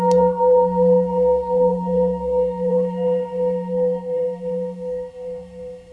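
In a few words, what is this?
singing bowl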